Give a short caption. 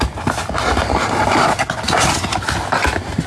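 A cardboard trading-card box (a Panini Prizm mega box) being opened by hand, with its flap pulled open and foil card packs slid out and set down.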